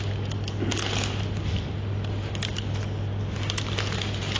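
Scattered short clicks and crackles of food being handled and eaten, over a steady low hum.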